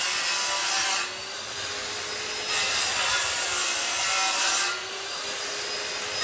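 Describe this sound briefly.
Corded power saw cutting slits into a wooden landscape log to form notches.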